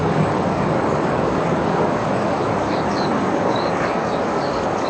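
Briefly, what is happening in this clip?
Outdoor ambience: a steady rushing background noise with many short, high chirps of small birds scattered through it.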